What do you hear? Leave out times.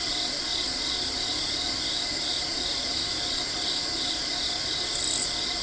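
A steady, evenly pulsing chorus of singing insects.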